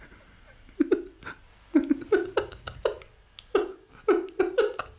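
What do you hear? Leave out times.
A man's forced, spasmodic laughter, acted as the Joker's uncontrollable laughing fit. Faint breathing comes first.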